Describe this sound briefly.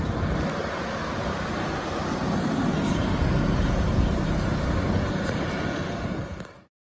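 City street ambience with car traffic.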